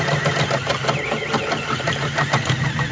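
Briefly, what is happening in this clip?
Cordless drill running under load as its bit grinds through the van's steel floor and an underlying brace.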